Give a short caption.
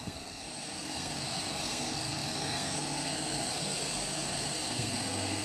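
Glassworking torch running steadily, a constant hiss of the flame with a low hum under it, while a glass rod is heated and shaped.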